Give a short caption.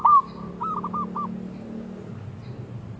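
Zebra doves (perkutut) cooing.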